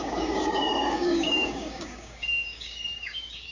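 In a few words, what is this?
howler monkey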